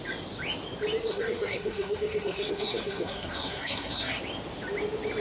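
Outdoor birdsong ambience: many quick, high chirps and whistles from small birds, overlapping throughout. A steady low hum comes in twice, each time for about two seconds.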